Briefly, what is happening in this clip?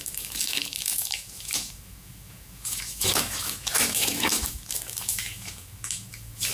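Thick purple slime with small beads mixed in, squeezed and kneaded by hand.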